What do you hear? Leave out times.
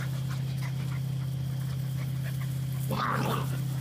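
Eight-week-old Australian Labradoodle puppies panting faintly as they run about.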